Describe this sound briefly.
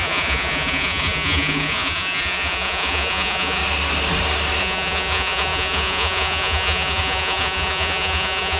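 Circular saw in a Triton Workcentre saw table ripping along an old hardwood fence paling, the motor's whine running under the rasp of the blade in the wood.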